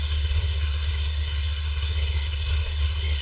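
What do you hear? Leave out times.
A pause with no speech: a steady low hum with faint hiss underneath, the background noise of the call's audio.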